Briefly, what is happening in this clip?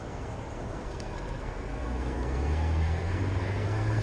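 Spinning reel being cranked to retrieve a lure.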